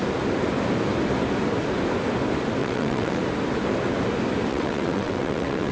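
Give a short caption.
Heavy rain on a metal roof, a dense, steady patter heard from beneath the roof.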